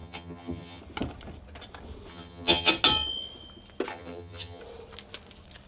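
A wooden spatula scrapes and clicks against a stainless steel mixing bowl as seasoned broccoli is stirred. A few sharp metallic clanks come about three seconds in, with a short ringing from the steel bowl, and a duller knock follows about a second later.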